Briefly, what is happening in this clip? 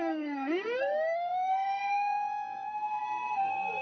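Emergency vehicle sirens.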